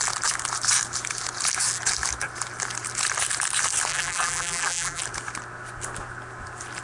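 Trading cards and their pack wrappers being handled close to the microphone: a string of crinkles and light clicks that stops about five seconds in, over a faint steady low hum.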